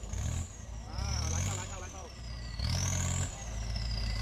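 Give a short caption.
Off-road racing vehicle's engine revving in repeated bursts under load as it climbs a steep slope.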